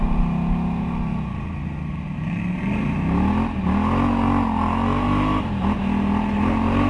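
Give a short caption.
Polaris ATV engine running under the rider on a trail.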